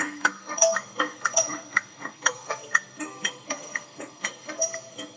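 Rapid, uneven ticking and clicking, about four a second, with short pitched notes among the clicks.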